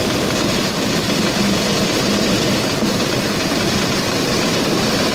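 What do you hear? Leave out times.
Steady hiss and low hum of a steamer boiling on a stove, with a few faint clicks.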